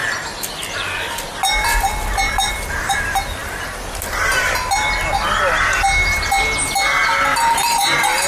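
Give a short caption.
Cattle and calves in a farmyard pen.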